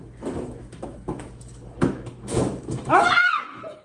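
A few sharp knocks from a foosball game, then a woman's loud, high squeal falling in pitch about three seconds in.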